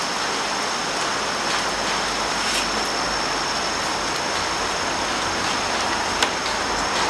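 Steady rain falling, an even hiss with a few faint clicks near the middle and about two-thirds of the way in.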